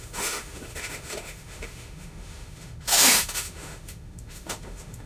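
Packing tape pulled off the roll to seal a small cardboard shipping box: one loud rip about two and a half seconds in, with a fainter, shorter pull earlier.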